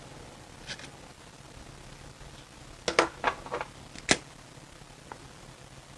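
A few short, sharp clicks and taps, bunched between about three and four and a half seconds in: small hobby tools handled on a cutting mat as a pen is set down and a pair of scissors is picked up and opened.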